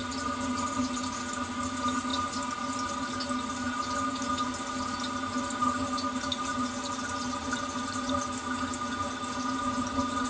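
Toilet tank refilling: the fill valve gives a faint, steady pitched hum, with light drips of water scattered through it.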